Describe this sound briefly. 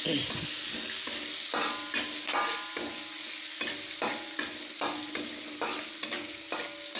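Sliced onion sizzling in hot oil in a wok, with a metal spatula scraping and tapping against the pan as it is stirred.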